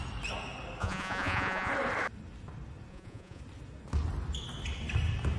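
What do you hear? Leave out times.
Table tennis rallies: the ball clicks sharply off bats and the table, and shoes squeak briefly on the court floor as the players lunge.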